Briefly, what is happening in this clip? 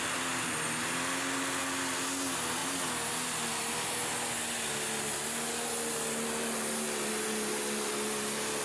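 Pro stock pulling tractor's turbocharged diesel engine at full throttle, hauling the sled down the track. The engine note is steady.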